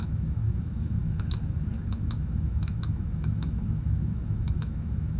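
Computer mouse button clicks, about a dozen, often in quick pairs, advancing the presentation slides, over a steady low room rumble.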